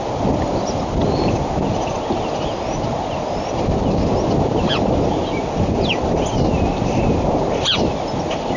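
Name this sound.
birds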